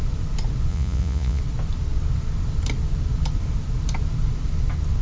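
Steady low rumble of background noise, with faint, irregular computer mouse clicks, about eight in all, as buttons are dragged and dropped.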